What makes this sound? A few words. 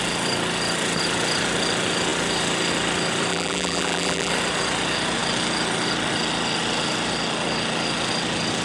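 cricket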